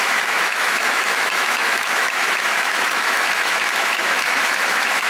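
Large crowd applauding steadily: a dense, even patter of many hands clapping.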